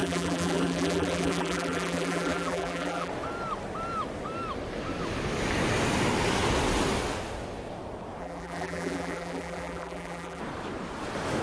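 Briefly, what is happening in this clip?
Sea waves washing in surges, with wind across the microphone.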